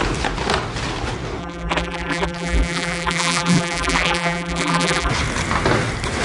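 Light knocks and crunchy rustling as crisp fried artichoke pieces are handled in a bowl. From about one and a half seconds in, a steady crackling hiss with small clicks comes from a pot of vinegar with garlic and mint heating on the stove.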